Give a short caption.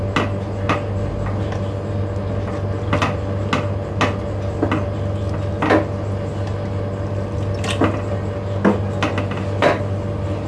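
A hand mixing gram-flour batter with water in an aluminium pot: wet squishing with irregular clicks and knocks against the pot, over a steady low hum.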